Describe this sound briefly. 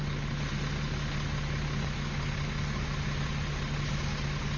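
Fire engine's engine running at a steady drone.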